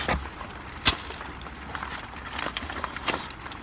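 Newspapers being leafed through and shuffled by hand in a cardboard box: faint paper rustling with a few soft knocks, the sharpest about a second in.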